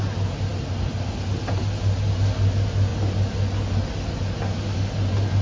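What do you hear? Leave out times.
Ship's engine running with a steady low drone, with faint voices in the background.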